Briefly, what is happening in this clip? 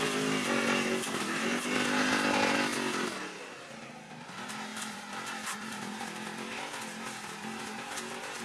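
Petrol brush cutter's small engine running at high revs while it cuts dry grass and weeds, its pitch rising and falling over and over as the throttle is worked.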